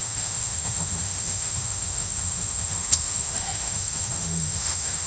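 Outdoor tree-canopy ambience: a steady high-pitched insect drone over a low rumble, with a single sharp click a little past halfway.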